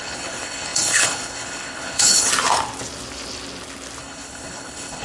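Metal spoon stirring shredded cabbage in a stainless-steel pan, with a low sizzle as the cabbage's released water cooks off uncovered. The spoon strikes the pan sharply three times, about a second in and twice more around two to three seconds in.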